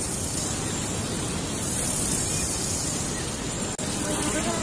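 Steady hiss and room noise from an open feed, with no distinct event and a very brief dropout about three and a half seconds in.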